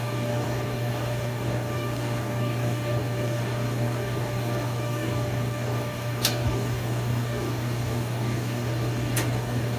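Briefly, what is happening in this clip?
GE gas dryer running with a steady, even hum.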